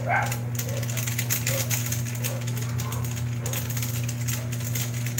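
Mushrooms and fish sizzling in a pan on a gas burner, a steady stream of fine irregular crackles and pops over a constant low hum.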